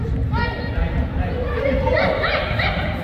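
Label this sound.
soccer ball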